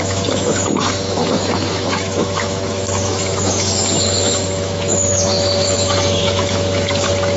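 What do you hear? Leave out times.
Sow and one-week-old piglets grunting faintly now and then as they root about, with high chirping calls in the background.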